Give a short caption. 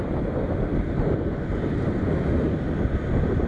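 NK 150 dirt bike's 150 cc engine pulling up through the revs.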